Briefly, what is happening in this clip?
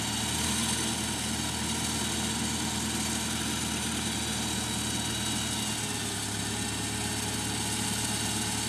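Clark C500-Y50 LPG forklift's engine running at low speed as the truck moves about. Its pitch steps up and down a few times.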